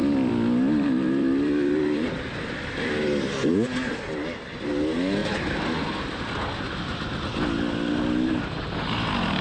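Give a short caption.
KTM 300 TPI's fuel-injected two-stroke single-cylinder engine being ridden hard, its pitch climbing with each burst of throttle and falling when the throttle is shut, over and over.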